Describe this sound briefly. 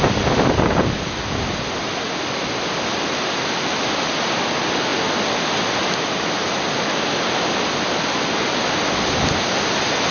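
Steady rushing of a river's rapids just below.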